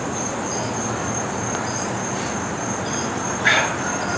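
Crickets trilling steadily in a thin, continuous high-pitched chorus over faint outdoor background noise, with one brief soft sound about three and a half seconds in.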